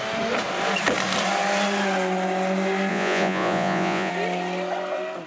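Rally car engine running hard as the car passes at close range, a steady note that drops in pitch about three seconds in as it goes by, then fades.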